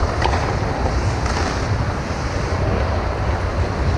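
Ice-rink ambience during a hockey game: a steady rushing, rumbling noise with a couple of faint clicks about half a second and one and a half seconds in.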